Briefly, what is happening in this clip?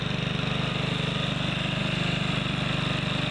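Honda HRM215 lawn mower's single-cylinder four-stroke engine running at a steady, even speed. The engine, freed after being seized, runs smoothly.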